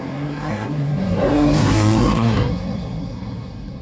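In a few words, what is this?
motorcycle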